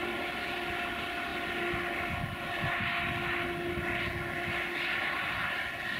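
Distant diesel-electric locomotive approaching, its engine giving a steady drone with a few short, louder rushing surges.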